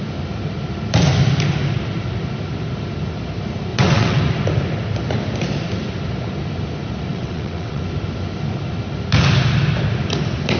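A ball striking the hardwood floor of a gym, four loud smacks at uneven intervals with fainter taps between them, each ringing out in the hall's long echo.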